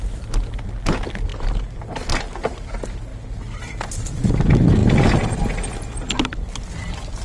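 Mountain bike rolling along a dirt trail, rattling and clicking irregularly over bumps. About four and a half seconds in there is a louder rush of noise for about a second.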